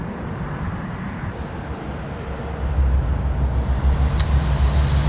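Interstate road noise: a steady traffic rumble. About halfway through, a louder engine rumble with a low hum swells as a heavier vehicle passes, and a single sharp click comes shortly after.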